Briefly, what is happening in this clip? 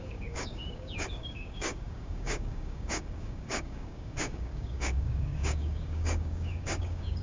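Kapalabhati breathing.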